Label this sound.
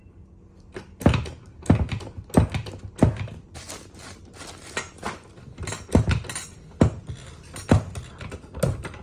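hydraulic hand pump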